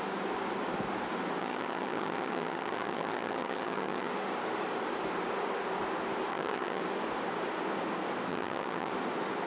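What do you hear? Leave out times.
A steady, even hiss with a couple of brief soft knocks.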